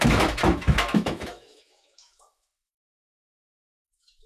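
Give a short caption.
A door being handled: light knocks and rustling.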